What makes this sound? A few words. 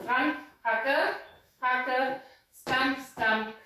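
woman's voice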